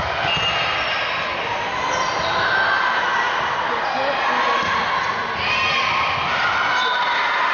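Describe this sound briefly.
Many voices of players and spectators echoing in a school gym. A volleyball is bounced on the hardwood floor.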